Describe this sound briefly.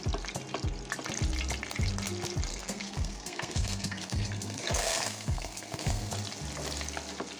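Butter sizzling and foaming in a stainless steel frying pan, stirred and scraped with a wooden spatula; later, chopped onions frying in the hot butter.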